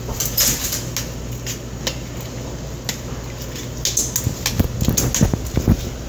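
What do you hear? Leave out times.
Frozen dumpling dough strips being snapped into pieces and dropped into a pot of broth.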